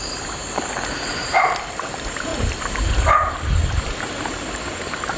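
Pork carnitas cooking in fat in a large metal cazo over a wood fire, a steady bubbling hiss. Two short, louder calls, like a dog barking, stand out about one and a half and three seconds in.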